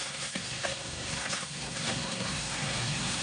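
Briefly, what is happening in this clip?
Chowmein noodles frying in a steel wok with a steady sizzle. A steel ladle stirs and tosses them, clinking and scraping against the pan again and again, as the sauces and spices are mixed in at the last stage of cooking.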